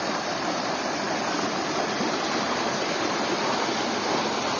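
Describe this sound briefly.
Stream water rushing and tumbling over rock slabs in a small cascade.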